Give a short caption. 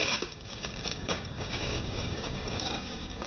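Thin foam packing sheet and a plastic bag rustling and crinkling as a part is unwrapped by hand.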